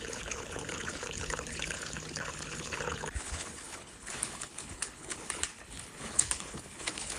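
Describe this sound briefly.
A standing dead tree being worked back and forth by hand to break it down.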